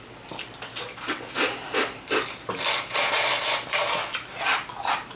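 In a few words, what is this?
chewing ice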